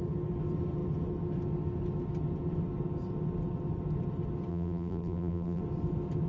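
Cabin noise inside an Airbus A321 rolling on the ground after landing: a steady low rumble with a constant hum from the engines and airframe.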